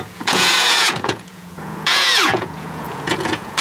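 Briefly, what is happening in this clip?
Undercarriage splash shield being refitted beneath a car: a series of short scraping, rattling bursts as the panel is handled and fastened into place.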